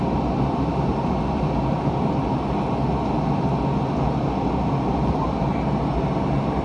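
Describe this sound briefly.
Steady cabin noise inside a McDonnell Douglas MD-88 airliner in flight: an even rush of air with a low drone from its tail-mounted Pratt & Whitney JT8D engines.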